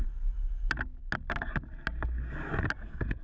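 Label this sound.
knocks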